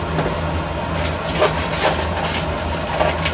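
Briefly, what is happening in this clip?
A cardboard model-train box and the plastic bag around the boxcar being handled.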